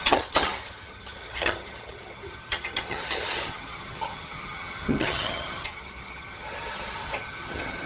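Hand tools clinking and knocking on the metal drive pulley and gearbox housing of a horizontal metal-cutting bandsaw: scattered sharp, irregular taps, with a quicker cluster about two and a half seconds in.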